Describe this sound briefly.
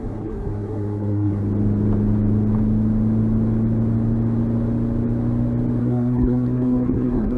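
Suzuki Swift Sport's 1.6-litre four-cylinder engine heard from inside the cabin while driving, its pitch slowly rising under power.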